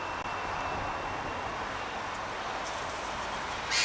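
Steady outdoor background rumble, with a short, loud, high-pitched call near the end.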